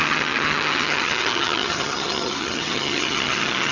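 Truck engines running close by on a road: a steady low rumble under an even wash of road and street noise.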